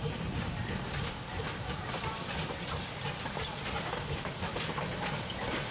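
4-4-0 steam locomotive passing close by with steam hissing, followed by its passenger coaches rolling past, wheels clicking irregularly over the rail joints.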